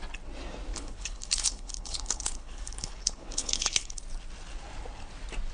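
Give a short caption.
Close-miked eating of boiled crustaceans: shells cracking and crunching as they are peeled by hand and bitten, with chewing between, in a string of short, sharp crackles.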